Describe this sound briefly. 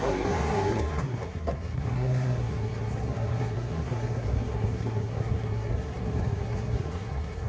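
Daihatsu Zebra van climbing a steep road under load, heard from inside the cabin: a steady engine drone with a high, steady whine on top.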